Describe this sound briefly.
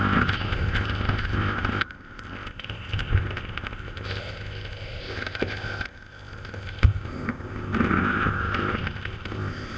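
Dirt bike engine running under load, revving up and down repeatedly, with frequent short knocks and rattles as the bike rides over rough ground.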